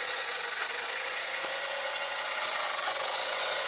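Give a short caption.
Homemade CNC laser engraver running as its gantry moves the diode laser head: a steady high whine with hiss, from the stepper motors and the laser module's cooling fan.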